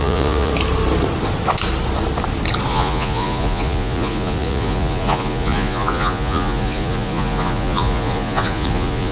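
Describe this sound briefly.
A person biting into and chewing crisp fried sabudana vada (sago fritters): soft chewing broken by scattered crunchy bites.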